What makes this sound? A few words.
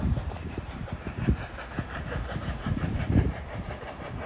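steam locomotive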